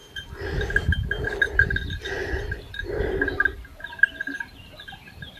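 Animal calls, four in a row in the first four seconds, each about half a second long, over a thin high flickering tone that runs throughout.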